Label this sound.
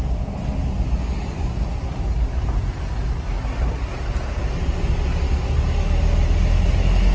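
minibus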